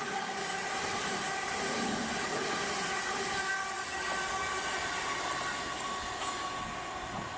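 South Western Railway Class 455 electric multiple unit passing close and moving away: wheels rumbling on the rails under a steady electric whine, slowly fading as the train recedes.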